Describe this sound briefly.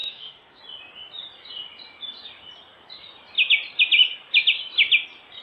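Woodland songbirds singing, with several quick trills of rapidly repeated notes.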